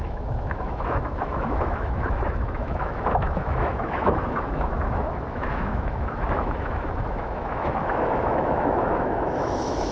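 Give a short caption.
Wind buffeting the microphone of a camera mounted on a one-person outrigger canoe, over water sloshing against the hull.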